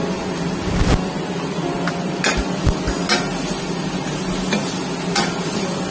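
Chopped cabbage and onion frying in ghee in a stainless steel kadhai with a steady sizzle, while a steel spoon stirs and scrapes through it, knocking sharply against the pan several times.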